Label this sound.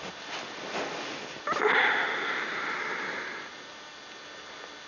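cat toy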